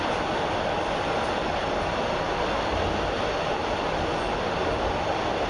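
TTC Bombardier T1 subway car running on the rails, a steady train noise heard from inside the passenger car.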